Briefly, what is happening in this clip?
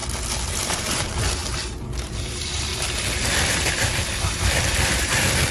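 Raw ground meat dropped from a plastic bag into a hot, oiled wok and starting to sizzle, with the bag crinkling.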